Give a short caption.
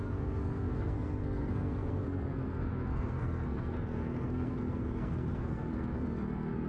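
Racing kart engine running hard, heard from the kart itself.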